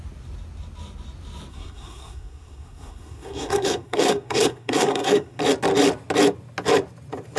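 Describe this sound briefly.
Hand file rasping along the edge of a walnut saw handle blank.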